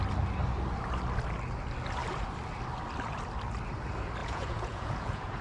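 Wind buffeting the microphone over a steady wash of small waves lapping at the water's edge, with a low rumble throughout.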